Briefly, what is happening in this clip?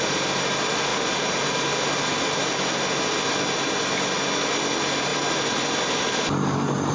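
AH-64E Apache helicopter's twin turboshaft engines running steadily, with several high whining tones over a broad rush.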